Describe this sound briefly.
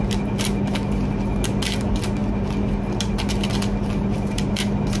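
Oracle card deck shuffled by hand: a long run of irregular, quick card clicks and flicks. A steady low hum runs underneath.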